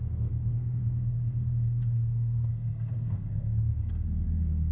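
Bass boat's outboard motor idling, a steady low drone while the boat moves slowly.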